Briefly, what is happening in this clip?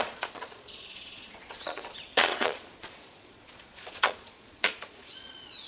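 A series of separate knocks and clunks, like wood and tools being handled, about eight in all.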